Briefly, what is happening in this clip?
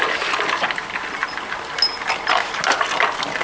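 Several dogs eating from their food bowls: irregular crunching and chewing throughout, with small clinks and knocks of the bowls.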